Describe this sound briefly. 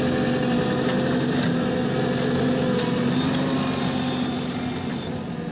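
Diesel engines of a JCB 3DX backhoe loader and a Mahindra Yuvo tractor running steadily while the loader works.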